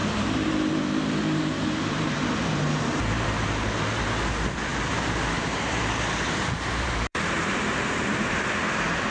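An engine running steadily with a low hum, over the hiss of traffic on a wet road. The sound cuts out for an instant about seven seconds in.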